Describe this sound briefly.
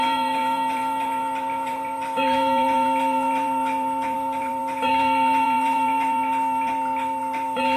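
Mantel clock striking the hour on its gong.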